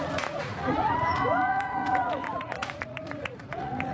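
Fireworks and firecrackers cracking in a rapid run of sharp reports, thickest in the middle, over a crowd of voices calling and cheering.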